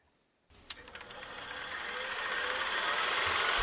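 A short low thump, then a fast, even mechanical clatter that starts under a second in and fades in, growing steadily louder.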